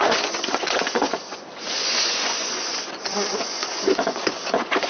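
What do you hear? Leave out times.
A 30-litre camouflage backpack being handled.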